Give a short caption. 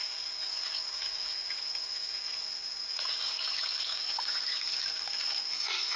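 Steady high-pitched insect chorus, crickets or similar, with a few short spells of clicking and knocking over it.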